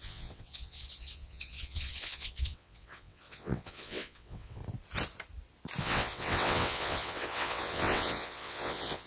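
Nylon tent fabric rustling and crinkling as a tent is packed up and lifted off its groundsheet, with a sharp click about four and a half seconds in and a longer stretch of heavy rustling from about six seconds on.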